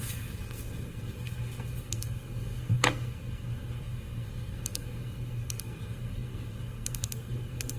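Scattered keystrokes and clicks on a laptop keyboard, sparse and irregular, with a short quick run of keystrokes about seven seconds in and one sharper click about three seconds in. A steady low hum runs underneath.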